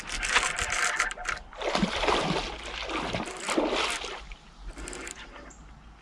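Water splashing and sloshing close by: a sudden burst of splashing, then a few surging splashes that fade toward the end.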